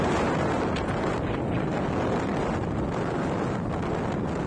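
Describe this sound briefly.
Wind rushing over the microphone while riding a motorcycle.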